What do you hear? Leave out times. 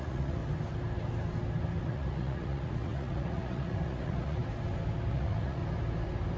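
Kintetsu 1400 series electric train running, heard from inside the front of the car: a steady low rumble from the running gear with a constant hum over it.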